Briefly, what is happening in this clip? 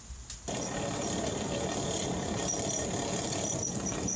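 Split logs burning in an open forge fire, crackling and hissing steadily, with small high pops.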